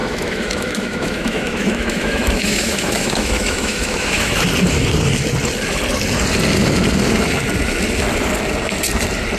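Electric skateboard's pneumatic off-road wheels rolling fast over a dirt trail: a steady rushing rumble that swells a little about six and a half seconds in, with a few sharp knocks, the loudest about four and a half seconds in.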